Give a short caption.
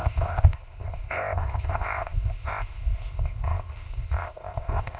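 Heavy wind rumble on the microphone, with water rushing and spraying off a windfoil board that comes and goes in uneven gusts of hiss.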